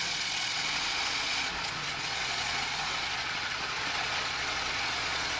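Ford Model T four-cylinder flathead engine idling steadily on a freshly assembled bare chassis, with one small shift in pitch about one and a half seconds in.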